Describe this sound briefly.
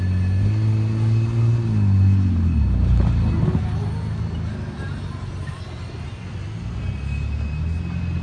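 Freight train of covered hopper cars rumbling away along the rails, with thin wheel squeal on top.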